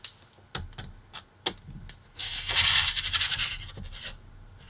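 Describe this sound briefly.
A rotary cutter rolling along a metal ruler and slicing a thin strip of material against a cutting mat.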